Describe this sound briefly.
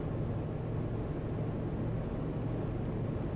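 Steady road, tyre and engine noise inside a car cruising at motorway speed, mostly low-pitched and unchanging throughout.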